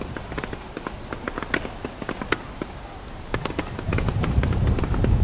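Fireworks crackling: scattered, irregular faint pops and snaps. About three and a half seconds in, a low rumble starts to build as a new volley of sparking comets goes up.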